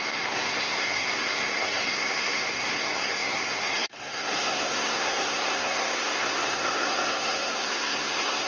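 Steady hiss with a faint high steady whine, broken by a brief dropout about four seconds in.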